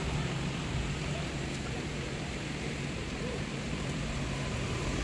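Road traffic ambience: a steady, low engine drone of passing motor vehicles, easing off and then swelling again near the end as another vehicle approaches.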